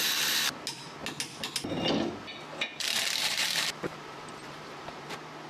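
Cordless power tool running in two short bursts, the first ending about half a second in and the second about two and a half seconds in, driving in the brake caliper bracket's mounting bolts. Light metallic clicks and clanks of parts being handled come between and after the bursts.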